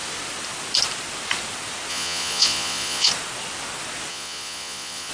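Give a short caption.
Computer keyboard keystrokes: faint, sparse clicks at irregular intervals, about nine in all, over near silence.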